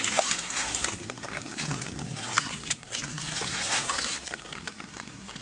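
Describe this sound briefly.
Hands splashing, slapping and squelching in shallow muddy rice-field water while groping for fish: a dense run of small wet splashes and slaps.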